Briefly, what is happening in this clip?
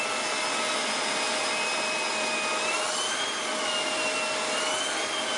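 Shark Rotator Professional Lift-Away vacuum running with its pet power brush working a carpet: a steady rush of suction with a high whine that wavers up and down in pitch.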